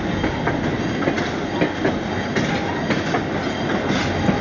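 Train wheels rolling along the track: a steady rumble and hiss broken by frequent clacks as the wheels cross rail joints.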